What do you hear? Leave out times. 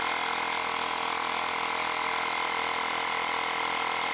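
AirHawk cordless handheld air compressor running steadily at an even pitch while pumping a car tyre up from about 28.5 psi through its screw-on valve connector.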